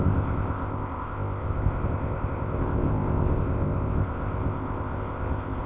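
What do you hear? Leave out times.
Suzuki DR650 motorcycle under way.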